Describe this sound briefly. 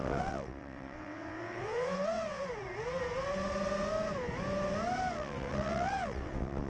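BrotherHobby Returner R5 2306 2650kv brushless motors of a five-inch FPV quadcopter on a 5S battery, heard from the onboard camera.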